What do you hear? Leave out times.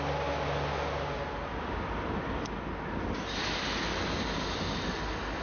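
Diesel locomotive running with a steady engine rumble.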